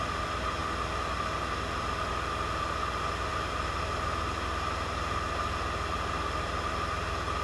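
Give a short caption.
Cessna 172's piston engine and propeller running steadily in flight, heard from inside the cabin as a loud, unchanging drone with a low rumble and a steady mid-pitched tone.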